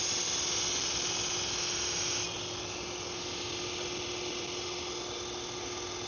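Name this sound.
belt grinder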